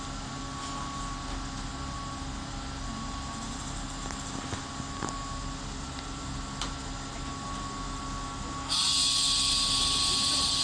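Diesel railcars idling with a steady low rumble and a faint steady whine, with a few light clicks. About nine seconds in, a loud steady hiss starts abruptly.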